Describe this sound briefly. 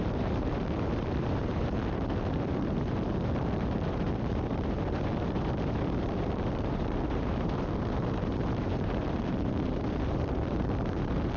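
Helicopter in flight, heard from aboard: a loud, steady, deep rushing noise from the rotor, engine and wind, unchanging throughout.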